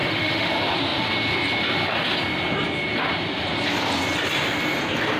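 Printing press running in a print shop: a steady mechanical rumble with a faint high whine and irregular clacks from the machine's moving parts.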